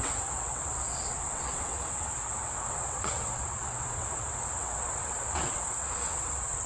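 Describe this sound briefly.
Steady, high-pitched insect chorus droning without a break.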